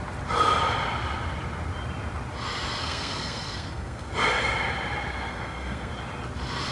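A man taking slow, deep breaths: two full breath cycles, with a louder breath starting suddenly about half a second in and again about halfway through.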